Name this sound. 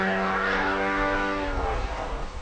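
model aeroplane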